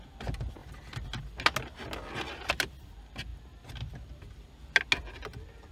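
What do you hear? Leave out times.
Hard plastic centre-console trim panels and wiring of a Toyota Corolla being handled, giving irregular clicks, knocks and rattles.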